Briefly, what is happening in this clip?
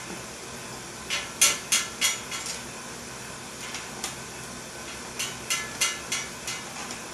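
Sharp metal clicks and clinks of a 14 mm wrench working the nut on a bicycle seat bracket, coming in short bursts of several clicks.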